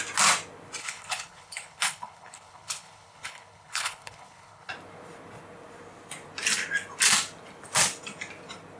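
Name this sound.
laptop keyboard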